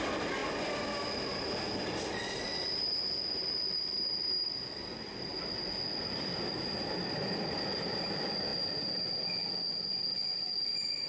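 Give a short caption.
Container freight train's wagons rolling past with a steady rumble of wheels on rail.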